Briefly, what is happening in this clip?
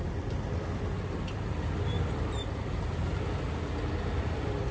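Diesel engines of heavy earthmoving machinery running hard.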